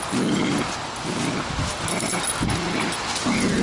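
Two Dobermans making dog noises as they play-fight and tug over a toy, in short irregular bursts.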